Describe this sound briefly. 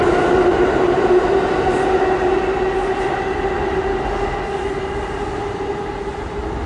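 New York City subway train pulling out.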